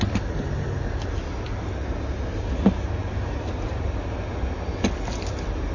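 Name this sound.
wire connectors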